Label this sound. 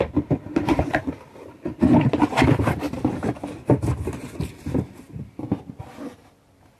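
packaging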